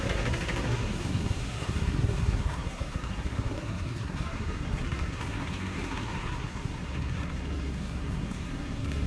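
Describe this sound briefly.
Street traffic: motor vehicle engines running past.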